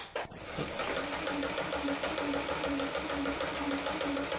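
Olimatic 4000 electric sewing machine running and stitching through denim, sewing a stretch stitch. It starts under a second in after a click, then keeps up a fast, even clatter of about six needle strokes a second over a low motor hum.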